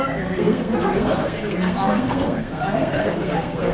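Indistinct chatter of many people talking at once, a steady hubbub of overlapping voices in a large room.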